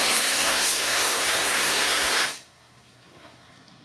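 Gas heating torch running with a steady, loud hissing flame, heating a bearing mounted on a taper sleeve so it will expand and come free under the puller. The hiss cuts off suddenly about two and a half seconds in, leaving a faint low shop hum.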